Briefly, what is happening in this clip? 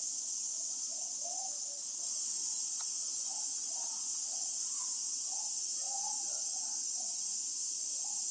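Steady, high-pitched insect chorus buzzing continuously, with faint distant voices underneath.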